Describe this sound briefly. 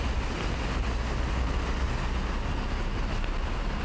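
City road traffic: a steady wash of cars passing on a multi-lane street.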